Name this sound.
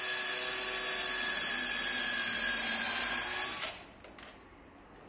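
cordless drill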